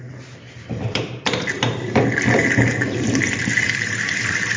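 Kitchen faucet opened about one and a half seconds in, then water running steadily from the spout into a stainless steel sink. The flow does not ease off, a sign that closing the outside shutoff valve seems not to have cut the water supply.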